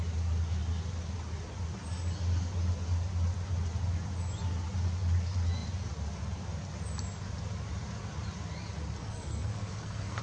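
Steady low rumble, with a faint, very high, short down-slurred bird call repeating about every two seconds. There is a single knock near the end.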